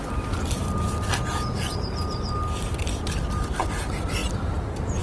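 Chef's knife slicing through a grilled, butterflied leg of lamb on a wooden cutting board: faint rubbing strokes of the blade with light ticks.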